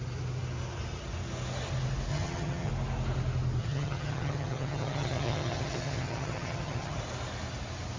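A car passing on a rain-soaked road, its tyres hissing through the water with a low engine hum, over steady rain. The sound swells to its loudest about three seconds in and then fades slowly.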